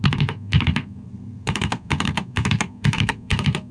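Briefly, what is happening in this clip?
Typing on a KBD67 Lite keyboard with Gateron Ink v2 linear switches: rapid runs of keystroke clacks with three short pauses.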